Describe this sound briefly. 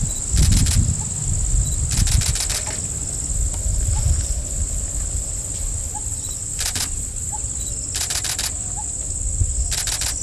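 Insects droning steadily at a high pitch.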